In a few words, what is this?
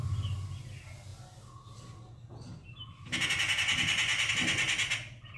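treepie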